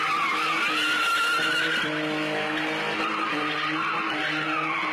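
BMW car drifting: its tyres squeal in a long, wavering screech over the steady note of the engine.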